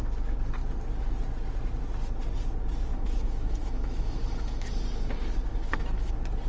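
Light rustling and crackling of a paper food box and wrapper while a chicken sandwich is handled and eaten, with a few short clicks, over a steady low hum in the car.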